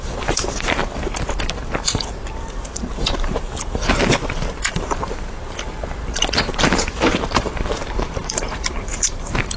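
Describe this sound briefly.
Close-up chewing and biting sounds of a person eating, with many irregular sharp mouth clicks.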